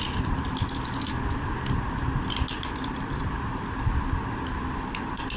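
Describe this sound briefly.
A flat metal blade scraping a triangular slab of white slate, dry, in irregular short strokes that chip off flakes. The strokes come in louder bunches at a few points.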